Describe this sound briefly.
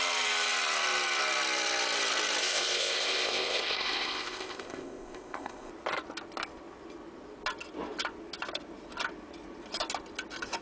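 Clockwork spring motor of a 1930s Hornby Racer III tinplate speed boat running down with a loud whir.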